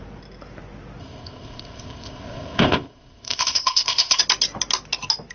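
Metal teaspoon whisking egg yolk and water in a small glass jar, making the egg emulsion: quiet at first, one sharp knock of the spoon on the glass a little under halfway, then rapid clinking of spoon against glass, several clicks a second.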